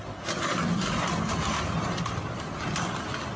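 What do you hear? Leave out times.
Floodwater rushing steadily.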